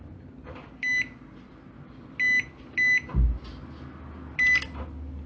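Electrolux MEC 41 microwave control board's buzzer giving four short, high beeps as its keypad buttons are pressed to set a cook time and start. A low thump follows the third beep.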